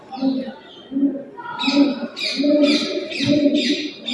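Birds calling: a quick run of about six sharp falling calls in the middle, over low notes repeating about twice a second.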